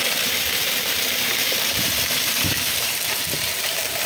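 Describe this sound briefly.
Shark Navigator upright vacuum running while it sucks up a pile of debris from carpet: beads, pennies and small hard bits rattle and clink up through the nozzle and hose over the steady motor noise.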